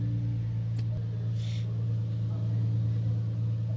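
Infiniti G37's 3.7-litre VQ V6 idling steadily and loudly, running through test pipes in place of the catalytic converters. A brief hiss comes about one and a half seconds in.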